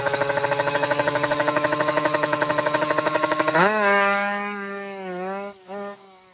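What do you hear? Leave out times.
Kawasaki Ninja drag bike engine held at high revs with a fast, even pulsing.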